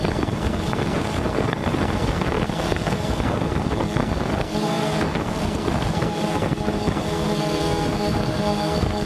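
Multirotor drone's electric motors and propellers whirring with a steady hum, heard from the drone itself. Wind rushes over the microphone, heavier in the first half and partly covering the hum.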